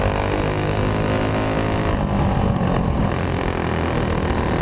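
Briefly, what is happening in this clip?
Single-cylinder clone four-stroke kart engine running hard on board.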